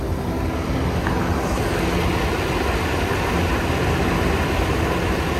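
Stream water rushing over a low rocky weir: a steady, dense rush of white water.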